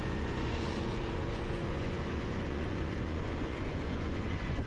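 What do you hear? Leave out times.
SR4 390cc rental kart's single-cylinder four-stroke engine running at racing speed, its pitch rising and falling repeatedly with throttle.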